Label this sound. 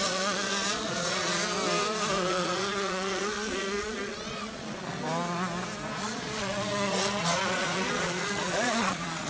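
motocross bike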